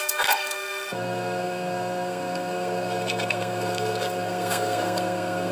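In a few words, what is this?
C-clamp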